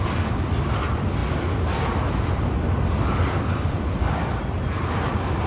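Tank cars of a freight train rolling past close by: a steady rumble of steel wheels on rail, with recurring brief rises of higher hiss and screech from the wheels.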